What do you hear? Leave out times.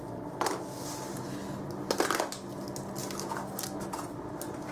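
Box cutter slicing through packing tape on a cardboard box and the flaps being worked open, with several short scraping, tearing noises.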